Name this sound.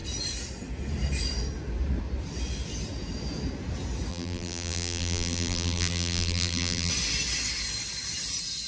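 freight train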